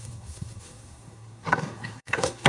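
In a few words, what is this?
laughter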